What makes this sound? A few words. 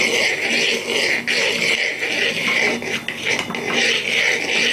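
stirring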